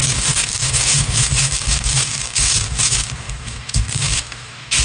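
Rubber brayer rolled in repeated strokes over thin tissue paper laid on an inked gel printing plate, the tissue crackling and rustling under it. The strokes ease off for about a second past the middle, then resume.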